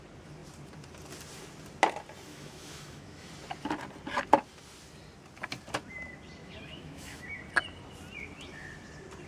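Sharp clicks and knocks of hard cast-resin orgonite pieces being handled, coming singly and in quick clusters. A bird chirps several times in the middle.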